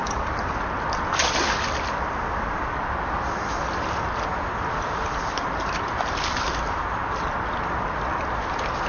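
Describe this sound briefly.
Steady rushing outdoor background noise with a low rumble.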